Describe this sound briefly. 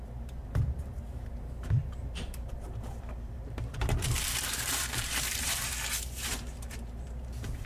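Trading cards and their packaging being handled on a table.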